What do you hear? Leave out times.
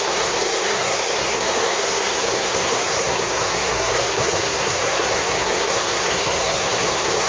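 River whitewater rapids rushing steadily.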